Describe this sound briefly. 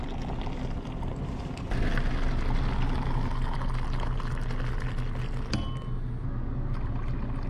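Coffee pouring from a dispenser into a foam cup.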